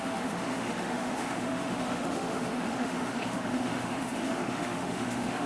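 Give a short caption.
Saltwater reef aquarium's water circulation: a steady rush of running water with the even hum of its pumps.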